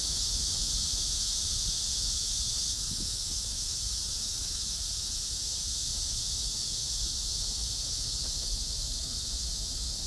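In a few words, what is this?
insects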